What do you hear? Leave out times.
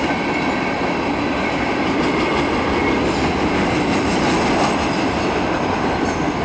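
Train cars rolling past at a road crossing: a loud, steady rumble and clatter of wheels on rail, with thin steady high tones above it.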